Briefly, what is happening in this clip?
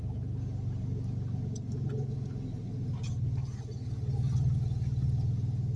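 Car engine running and tyre noise, heard from inside the cabin while the car drives along.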